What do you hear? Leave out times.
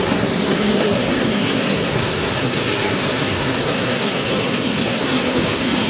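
Loaded coal train's hopper cars rolling past on steel wheels.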